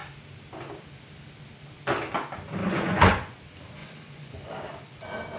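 Kitchen cupboard being opened and shut, with a cluster of knocks and a clatter about two to three seconds in and a short squeak near the end.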